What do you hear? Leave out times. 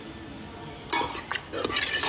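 A ladle stirs and scrapes through a pot of lentils and greens, clinking often against the pot.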